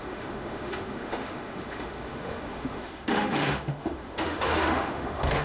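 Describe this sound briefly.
Kitchen sink work.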